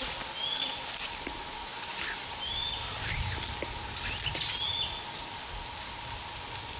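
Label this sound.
bird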